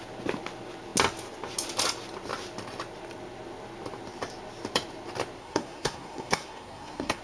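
Beagle puppy's claws and teeth tapping and clicking irregularly against the glass and wooden frame of a floor mirror as it paws and mouths at its reflection.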